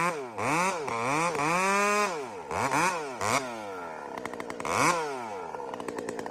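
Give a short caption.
Husqvarna 572 two-stroke chainsaw with a modified exhaust pipe, revved up and down in a series of quick throttle blips.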